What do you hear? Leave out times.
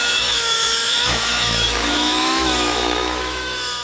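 O.S. 105 two-stroke nitro engine with a Powerboost tuned pipe, powering a Velocity 90 RC helicopter in flight.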